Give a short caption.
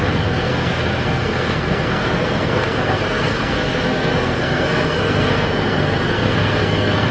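Asphalt paver's diesel engine running steadily while laying asphalt, a continuous low drone.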